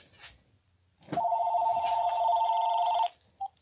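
Mobile phone ringing with an incoming call: a two-tone trilling ring that starts a little over a second in, lasts about two seconds and stops, followed by a short beep.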